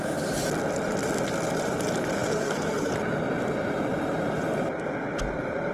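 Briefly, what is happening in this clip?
Gas camp stove burner running steadily under a cast-iron pan of frying pancakes.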